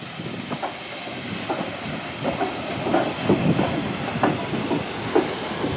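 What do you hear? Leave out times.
WD Austerity 2-10-0 steam locomotive moving slowly past close by: irregular clanking from its wheels and motion over a steady steam hiss, growing louder as it nears.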